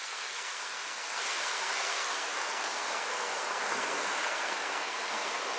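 Steady rushing wash of river water against the shore, growing louder about one and a half seconds in.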